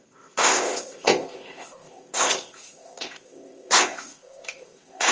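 Orange bathwater, mixed with tomato soup and spaghetti hoops, splashing and sloshing in a bath in about five short separate bursts.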